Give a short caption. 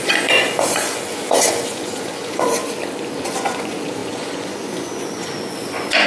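Wooden spatula stirring and scraping fried cashews and nuts in a kadai, a few sparse clicks over a faint sizzle.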